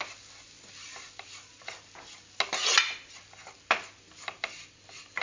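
A metal spoon stirring and scraping flour into melted butter in a frying pan as a roux cooks, over a low, steady sizzle. Scattered sharp scrapes and clicks of the spoon against the pan, loudest about two and a half seconds in.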